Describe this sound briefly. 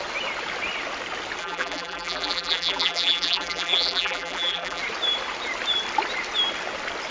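Shallow woodland stream running steadily over rocks. Small songbirds sing over the water on and off, in quick trills and short runs of repeated chirps.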